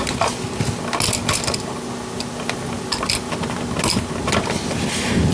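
A handful of sharp little clicks and taps, irregularly spaced: needle-nose pliers and copper wire knocking against a new electrical outlet's metal terminals as the wire is bent and connected.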